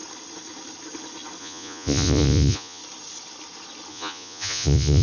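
Kitchen tap running into a stainless steel sink as a zucchini and then mushrooms are rinsed by hand under the stream. The water grows louder and fuller twice, for under a second each, about two seconds in and near the end.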